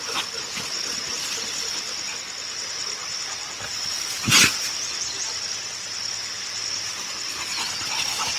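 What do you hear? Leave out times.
Bhotiya dogs play-fighting.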